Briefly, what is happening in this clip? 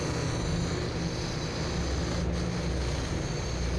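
Electric bench buffer motor running with a steady hum while stainless steel trim is pressed against its buffing wheel.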